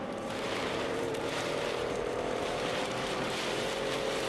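Car driving through heavy rain and wind, heard from inside the cabin: a steady engine and tyre hum under a constant wash of rain and wind against the windows.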